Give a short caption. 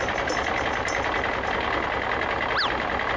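Tractor engine idling steadily.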